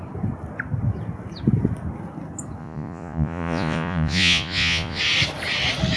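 Steller's jay calling: a run of about six harsh, rasping notes, evenly spaced, starting a little past halfway. Before it, a few thin, high chip notes from small birds.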